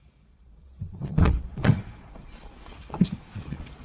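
Knocks and thumps inside a car cabin from someone moving in the driver's seat and handling the car door. There are two sharp knocks about a second in, half a second apart, and a lighter knock a little over a second later, over a low rumble.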